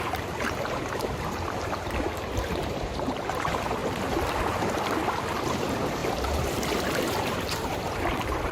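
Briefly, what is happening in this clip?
Small sea waves lapping and washing onto the shore.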